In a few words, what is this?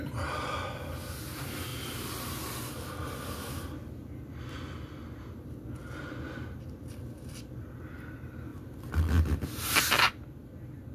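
breathing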